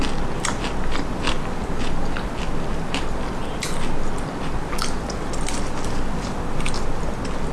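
A person chewing crisp-skinned pan-fried tofu close to the microphone, with irregular crunches between chews.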